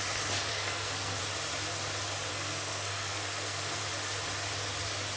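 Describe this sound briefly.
Peeled field beans deep-frying in hot oil: steady sizzling of the oil, still foaming as the soaked beans give up their moisture.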